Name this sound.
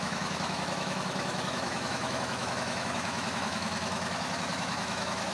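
motorcycle engine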